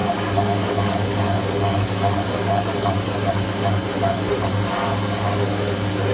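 Electric pressure washer running while spraying the underside of a car: a steady motor hum with the hiss of the water jet.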